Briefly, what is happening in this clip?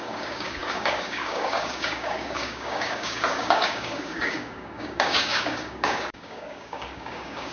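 Soapy bubble solution being stirred by hand in a plastic tub, the water swishing and sloshing unevenly.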